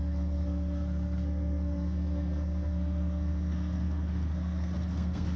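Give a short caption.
City bus engine and drivetrain heard from inside the passenger cabin.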